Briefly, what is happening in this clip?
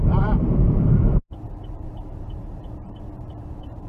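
Car cabin sound.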